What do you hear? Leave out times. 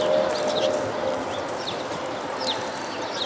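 Small songbirds chirping: many short, high, quick downward chirps scattered throughout.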